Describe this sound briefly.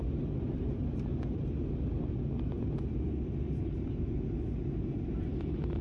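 Steady cabin rumble of an Airbus A320-family jet airliner descending to land: engine and airflow noise heard from a window seat.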